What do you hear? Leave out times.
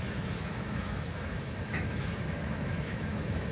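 Covered hopper freight cars rolling past on the rails: a steady low rumble of wheels on track, with a few light clicks and a faint steady high tone over it.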